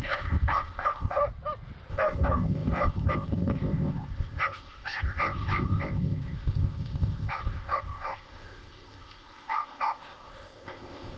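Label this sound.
dog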